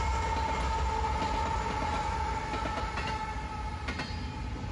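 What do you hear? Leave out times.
BNSF freight train of empty intermodal well cars passing at speed.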